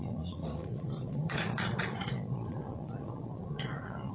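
Two light clinks of a kitchen utensil about one and a half seconds in, over a faint steady low hum.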